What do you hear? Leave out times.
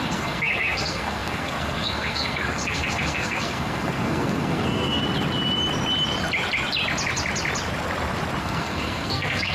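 Several songbirds calling and singing: short chirps and quick repeated-note trills, scattered and overlapping.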